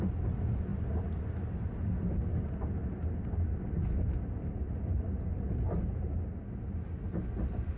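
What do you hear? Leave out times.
Heard from inside a Caledonian Sleeper Mark 5 sleeping car: a steady low rumble of the wheels running on the rails, with irregular clicks and knocks.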